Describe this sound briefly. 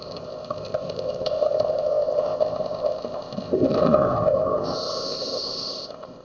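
Scuba diver breathing through a regulator underwater.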